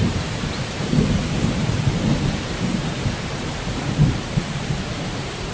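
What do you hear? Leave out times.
Heavy rain falling steadily on foliage, with rolling thunder rumbling on and off.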